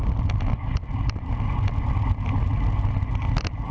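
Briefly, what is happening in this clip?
Steady wind rumble on the microphone of a camera riding on a racing bicycle at speed in a pack, with tyre and road noise and scattered sharp clicks and knocks from the bike.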